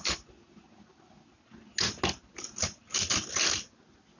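Cardboard Beyblade box being handled and set on a wooden desk: a single click just after the start, then a quick run of sharp taps and scrapes from about two seconds in.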